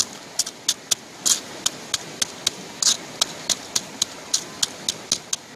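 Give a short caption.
Hand-held stone pestle pounding chilies and salt in a coconut-shell bowl.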